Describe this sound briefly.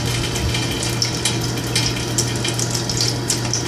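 Kitchen sink faucet running a thin stream of water, splattering and splashing irregularly as a cat pokes at the stream and drinks from it.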